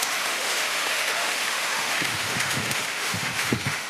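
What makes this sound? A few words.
applause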